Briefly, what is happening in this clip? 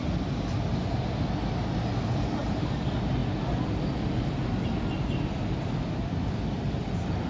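Heavy trucks and cars passing on a busy road, truck engines running low and loud.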